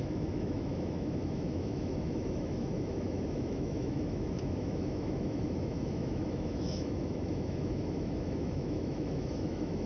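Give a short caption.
Steady cabin noise of an Airbus narrow-body airliner in flight, heard at a window seat beside the engine: a constant low rumble of engine and airflow.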